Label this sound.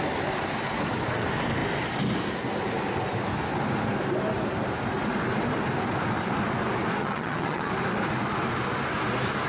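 model steam locomotive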